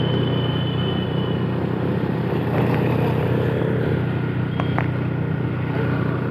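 Steady motor traffic noise: the continuous hum of motorbike and car engines running, with a few brief high tones and faint clatters over it.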